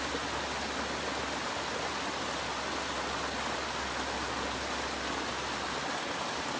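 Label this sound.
stream cascade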